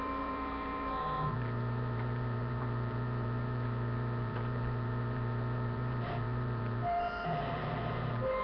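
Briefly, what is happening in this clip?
A steady electrical hum.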